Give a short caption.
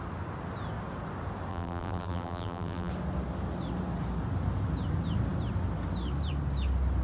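Chickens clucking and chirping.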